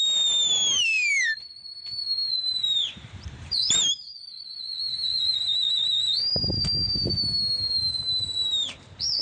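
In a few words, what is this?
whistle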